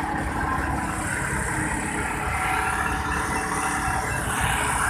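Motor vehicle engines on a mountain road, a steady rumble without distinct events.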